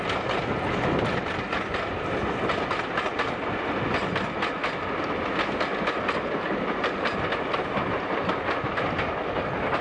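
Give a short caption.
Steam-hauled passenger train running past.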